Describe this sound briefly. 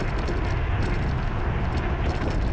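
Steady wind rush and rumble on the camera's microphone while riding an electric bicycle, with tyre and road noise, a faint steady hum and scattered small rattles.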